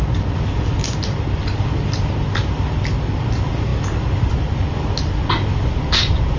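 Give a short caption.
Close-up eating sounds of whole prawns in spicy sauce: sucking and chewing at the shells, with many scattered sharp clicks and crackles, over a steady low rumble.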